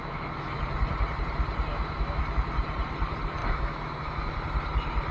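Cummins ISL inline-six diesel idling steadily, a low even hum, with irregular low rumbling from wind and handling on the microphone starting about half a second in as the camera is moved.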